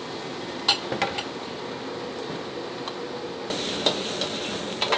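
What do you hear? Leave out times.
Commercial kitchen cooking: sharp metal knocks of utensils against pans over a steady frying sizzle.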